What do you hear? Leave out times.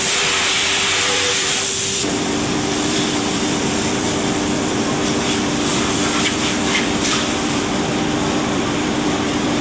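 Woodworking machinery running in a timber joinery workshop: a loud, steady rushing hiss over a low hum, its character changing abruptly a few times.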